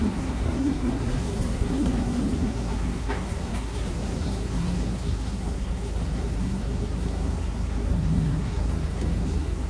Troon, Camborne, Cornwall, UK - The Wind and the Gate
Windy dry day. A recording of the wind in hedgerows and passing through a gate. DPA4060 microphones, Sound Devices Mixpre-D and Tascam DR100.
15 July 2015